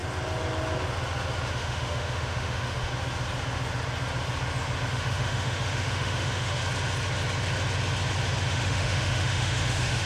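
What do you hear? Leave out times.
Diesel-electric freight locomotive hauling a train slowly toward the listener: a deep steady engine rumble that grows gradually louder as it nears, with a steady higher whine over it.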